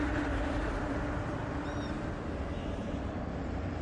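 Road traffic: a steady low rumble, with a passing vehicle's hum fading away over the first two seconds or so. A short bird chirp comes about two seconds in.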